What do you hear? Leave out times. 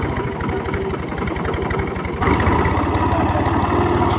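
Farm tractor's diesel engine labouring under a heavy trailer load.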